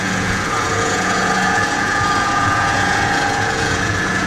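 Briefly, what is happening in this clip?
Single-screw snack pellet extruder line running, with the steady hum and whine of its motors and drives.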